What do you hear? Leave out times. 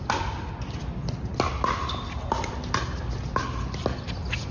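Pickleball paddles striking the plastic ball.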